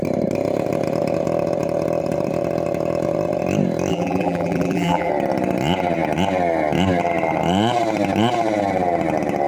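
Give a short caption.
Two-stroke chainsaw running.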